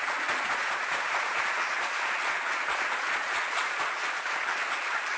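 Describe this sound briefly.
A crowd applauding.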